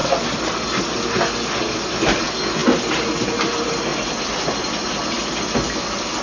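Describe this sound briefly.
Oil paint being worked onto a stretched canvas: soft scratchy strokes and scattered light taps over a steady hiss.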